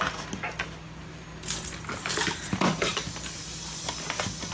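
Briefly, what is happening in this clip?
Power cord and plastic plug being handled, rattling and clattering in bursts.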